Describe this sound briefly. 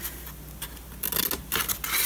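Scissors snipping a sheet of paper and the paper rustling as it is handled: a handful of short, crisp snips and rustles scattered through.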